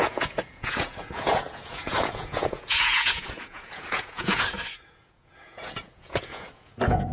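Close handling noises while working on a snow plow hitch: irregular clicks and knocks, a short hissing scrape about two and a half seconds in, and a low rumbling scuff near the end.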